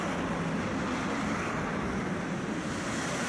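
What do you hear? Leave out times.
Budapest tram in motion, heard from inside the car: wheels running steadily on the rails, with a whine that glides up and down in pitch several times as the tram speeds up and slows.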